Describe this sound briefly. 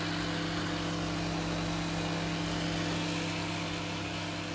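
Microwave oven running a timed heating cycle with its outer cover off: a steady electrical hum from the high-voltage transformer and magnetron, with the cooling fan.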